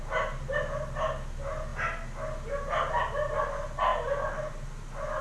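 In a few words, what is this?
animal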